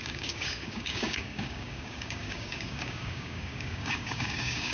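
Clear plastic sheet crinkling as it is laid over the top of a wooden bee box and pressed down by hand: a scatter of short, light crackles and clicks.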